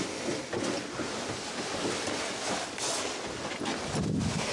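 Handling and movement noise inside a wooden hunting tower: scattered knocks and rustling as someone shifts on the plank floor, with a louder dull thump about three and a half seconds in.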